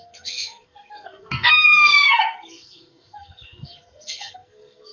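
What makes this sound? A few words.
chicken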